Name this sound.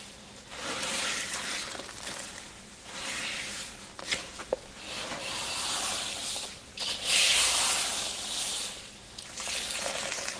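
paste squeezing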